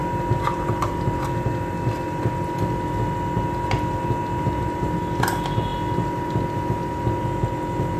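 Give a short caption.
Steady background hum with a constant high tone, and a handful of faint, short clicks scattered through it.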